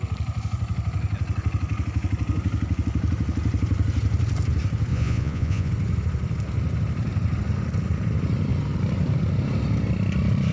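Small motorcycle engines (dirt bikes and an underbone scooter) running at low speed on a dirt track, a steady fast putter.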